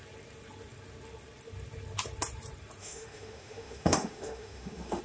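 Spice jars handled and shaken over a frying pan: a few light clicks and knocks, the loudest about four seconds in, over a low steady background.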